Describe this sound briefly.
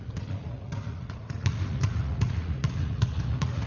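Basketball being dribbled low and fast on a gym floor.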